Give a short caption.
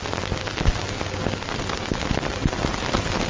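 Crackling surface noise: a steady hiss scattered with irregular sharp clicks and pops, an old-film or worn-record crackle effect.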